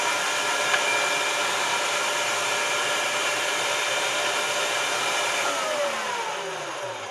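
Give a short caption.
Electric meat grinder motor running steadily while it pushes ground meat through the stuffing tube into sausage casing.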